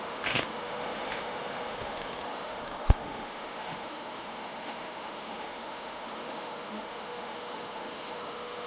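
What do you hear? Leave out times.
Vacuum cleaner running with a steady motor whine as its hose end sucks debris off a carpet.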